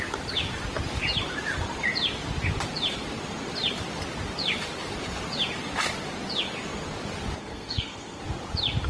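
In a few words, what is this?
bird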